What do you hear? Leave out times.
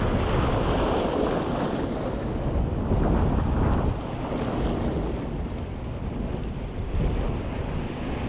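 Wind buffeting the microphone over sea waves washing against the jetty rocks, the noise swelling and easing unevenly.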